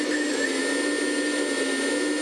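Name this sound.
hydraulic pump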